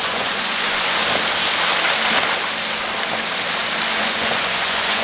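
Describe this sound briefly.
Twin Mercury outboards on a Donzi center-console boat running at speed past the camera, with the rush of spray and wake.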